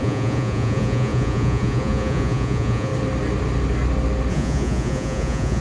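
Boat engine running steadily at speed: a low, even hum with hiss above it. The hiss gets louder about four and a half seconds in.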